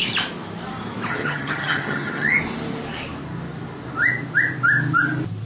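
African grey parrot giving short whistled chirps, each a quick upward-sliding note. One comes a little under halfway through, then four in a rapid even series near the end.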